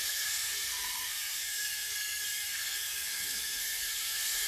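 Toy micro quadcopter's brushed motors and propellers running steadily in flight, a high whine over a hiss.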